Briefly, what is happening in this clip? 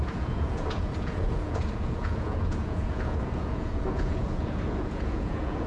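Escalator running: a steady low rumble with scattered light clicks and clatter from the moving steps.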